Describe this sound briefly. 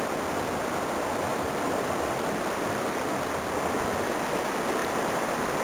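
Whitewater of a small creek rapid rushing over rocks, a steady hiss of water.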